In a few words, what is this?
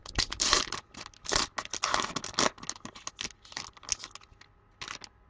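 card pack wrapper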